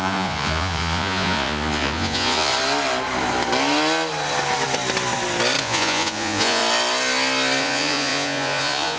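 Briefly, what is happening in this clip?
Rally car engines revving hard, rising and falling in pitch again and again as the cars accelerate, shift and brake while racing past on the stage.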